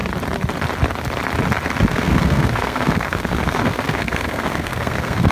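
Rain falling steadily, with many close drops ticking and some low thumps, a little louder from about one and a half seconds in.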